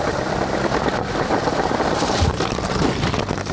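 LEGO train rattling along plastic track. About two and a half seconds in comes a thud with a clatter of plastic pieces, as in a crash or derailment, and more clicks follow.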